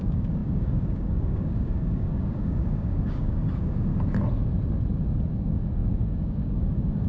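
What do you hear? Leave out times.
Steady drone of jet airliner cabin noise, engines and airflow heard from a window seat.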